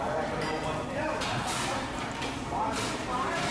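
Indistinct voices in a restaurant dining room, with two short hissing rushes of noise, one just under one and a half seconds in and another about two and a half seconds in.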